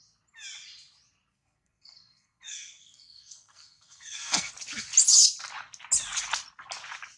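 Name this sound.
macaque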